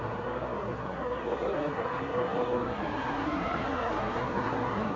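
Diesel locomotives at the rear of a Norfolk Southern freight train running as they move away, a steady engine drone with a humming tone held through most of it.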